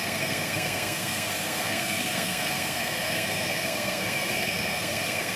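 Vacuum cleaner running steadily with a high whine, its hose nozzle sucking cement dust out of drilled holes and a crack in a concrete foundation wall. It is switched off near the end and winds down.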